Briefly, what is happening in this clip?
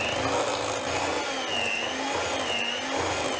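Electric hand mixer switched on and beating thick cream cheese and butter frosting.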